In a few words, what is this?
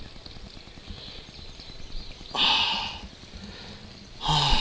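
breathing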